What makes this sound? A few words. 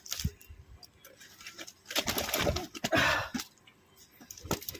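fish handling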